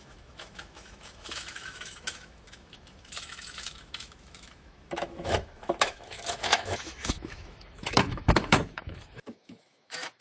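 A bunch of keys jangling, then a run of sharp metallic clicks as a key turns in a front door lock to lock it. The loudest clicks come about eight seconds in.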